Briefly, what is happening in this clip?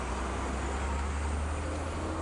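Heavy diesel vehicle running close by.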